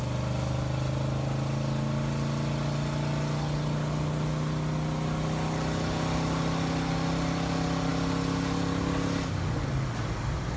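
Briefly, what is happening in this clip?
AMC Matador's 360 V8, really loud, pulling on the road.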